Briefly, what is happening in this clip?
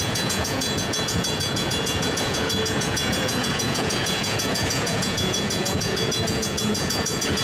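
Heavyweight steel passenger coaches rolling past at speed, their wheels rumbling and clattering on the rails.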